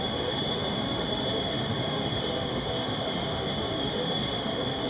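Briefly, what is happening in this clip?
Propane camp stove burner hissing steadily under a stockpot of water with crayfish in it, the water heating back up toward a rolling boil.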